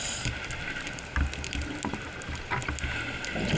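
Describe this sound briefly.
Scuba diver breathing through a regulator underwater.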